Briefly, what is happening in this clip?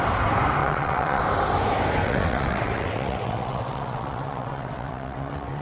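Street traffic.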